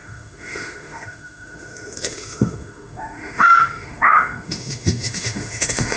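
Pomeranian puppy giving two short yips about three and a half seconds in, amid faint handling rustles.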